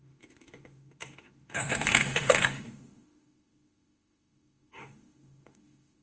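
A glass sliding door clicks and then rattles loudly along its track for about a second as it is slid open. About five seconds in a cat gives one short meow.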